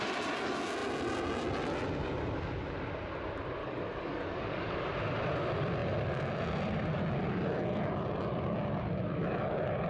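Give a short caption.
Dassault Rafale C's twin Snecma M88 turbofan jet engines, a continuous loud roar as the fighter flies its display turns.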